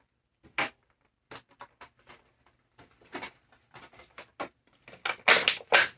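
Stiff plastic packaging tray crinkling and clicking in irregular snaps as it is pulled and pried loose from the tape holding it down, with a cluster of louder crackles near the end.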